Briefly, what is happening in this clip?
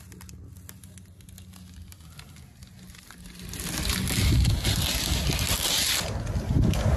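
Aerosol spray can spraying paint.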